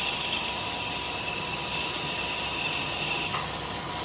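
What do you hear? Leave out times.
Automatic cutting winder for bubble film running.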